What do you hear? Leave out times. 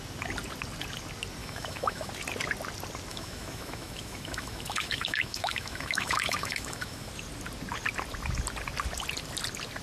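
Shallow muddy water splashing and trickling as catfish stir in it.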